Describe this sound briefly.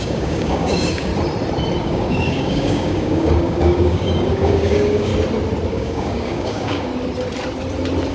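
London Underground train running beside the platform.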